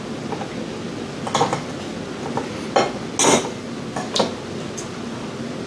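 Metal knife and fork clinking and scraping against a ceramic plate while cutting cheese: about five separate clinks, the loudest about halfway through.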